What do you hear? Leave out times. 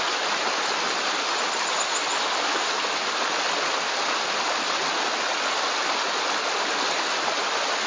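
Shallow rocky stream flowing over and between stones: a steady, even rush of water.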